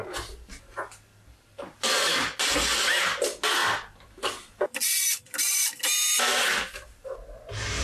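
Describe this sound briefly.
Hand assembly of a sheet-metal equipment case: scattered clicks, knocks and scraping as parts are fitted and screwed together, with a few longer rasping bursts.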